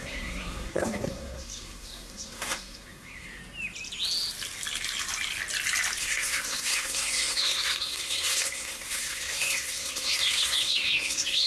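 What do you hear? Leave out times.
Small birds chirping and trilling throughout.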